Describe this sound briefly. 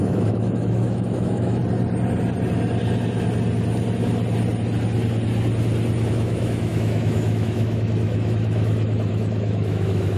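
Boat engine running steadily under way, with water rushing and splashing against the hull as it cuts through rough waves.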